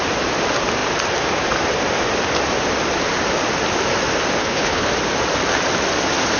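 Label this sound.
river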